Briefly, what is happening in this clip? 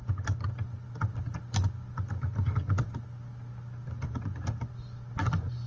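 Typing on a computer keyboard: irregular keystrokes in short bursts with pauses between, over a steady low hum.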